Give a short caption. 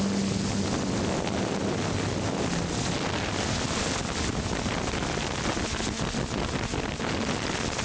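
Electric motors and propellers of a radio-controlled aircraft in flight, heard from its onboard camera: a steady drone with wind rushing over the microphone.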